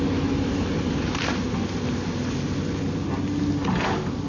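Caterpillar 320D L excavator's diesel engine running steadily as the arm works the bucket in muddy water, with two short bursts of hiss, about one and a half seconds in and near the end.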